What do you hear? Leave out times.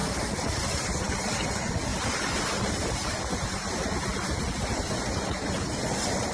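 Water rushing and splashing along the hull of a motor yacht running at speed, with wind buffeting the microphone and a faint steady low hum underneath.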